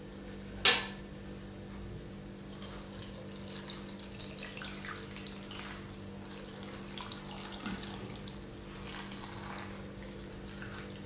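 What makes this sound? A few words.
pouring water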